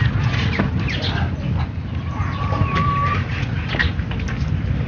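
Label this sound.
birds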